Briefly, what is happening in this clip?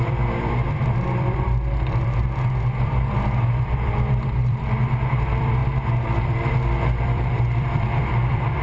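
Tuned Suzuki Swift Sport Stage 2 four-cylinder engine at track speed, heard from inside the cabin over loud road and wind noise.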